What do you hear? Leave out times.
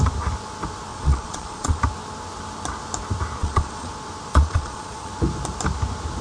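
Computer keyboard keystrokes, sparse and irregularly spaced, as numbers are typed one at a time into form fields.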